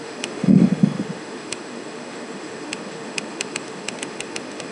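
Computer keyboard's Enter key clicked repeatedly to page through terminal output: a few single clicks, then a quicker run of clicks from about three seconds in. A brief low thump about a second in is the loudest sound.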